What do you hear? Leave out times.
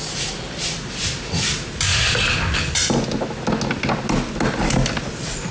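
Hands handling multimeter test leads and a plug while hooking them up to a Variac: a series of sharp clicks, taps and knocks.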